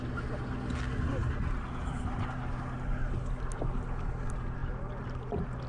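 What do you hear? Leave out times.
A steady low engine hum, like a boat motor idling, under wind and water noise, with a few sharp knocks.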